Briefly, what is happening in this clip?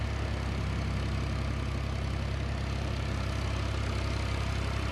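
Ford 445 tractor's 3.0-litre three-cylinder diesel engine running steadily at idle.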